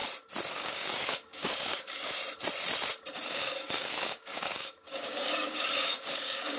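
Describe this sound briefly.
Steel lathe turning tool cutting into the face of a spinning wooden blank as it is hollowed out.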